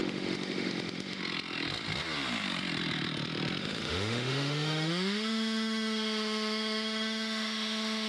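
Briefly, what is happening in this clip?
Chainsaw running rough and uneven.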